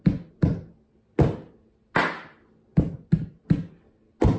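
Hands playing a slow cup-rhythm pattern on an upturned plastic cup and a tabletop: taps on the table either side of the cup, a hand clap, and two-finger taps on top of the cup. About nine sharp hits come in small groups with short gaps between.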